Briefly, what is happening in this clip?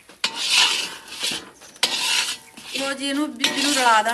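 A metal spatula scrapes and stirs a thick, crumbly pinni mixture around a large metal karahi.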